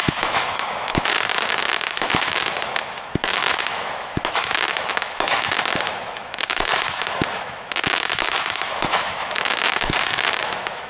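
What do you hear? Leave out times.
A 20-shot, 200-gram consumer firework cake firing.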